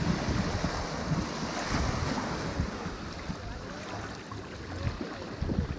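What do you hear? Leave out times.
Heavy surf breaking on a pebble beach: waves crash and wash in.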